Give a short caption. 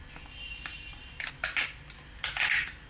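A plastic spice packet of ground Sichuan pepper crinkling and crackling in the hands as it is handled and opened: an irregular run of sharp, quiet clicks and crinkles.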